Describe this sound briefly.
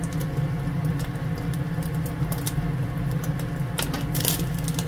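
Egg cooking in a rectangular tamagoyaki pan over a gas flame: a faint, fine crackling over a steady low hum, with a few sharp clicks and knocks as the metal pan and utensils shift on the burner grate.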